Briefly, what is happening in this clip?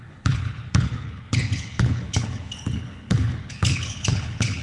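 A basketball is dribbled on a hardwood gym floor, each bounce a sharp thud that rings in the large hall.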